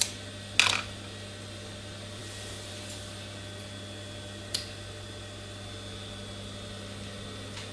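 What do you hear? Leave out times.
Industrial sewing machine's motor humming steadily.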